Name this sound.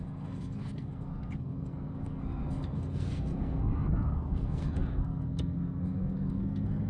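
car engine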